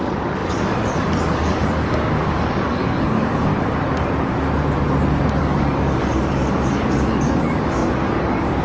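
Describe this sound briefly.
Polo match field ambience: a steady outdoor haze of noise with faint, scattered hoofbeats of polo ponies on the turf and the odd sharp tick.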